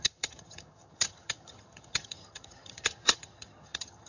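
Campfire of good, dry wood crackling: irregular sharp pops and snaps, some much louder than others, over a faint background hiss.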